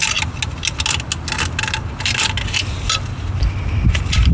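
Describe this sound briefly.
Irregular metal clicks and clinks from a C-clamp's sliding T-bar handle and screw as it is turned to press a brake caliper piston back into its bore.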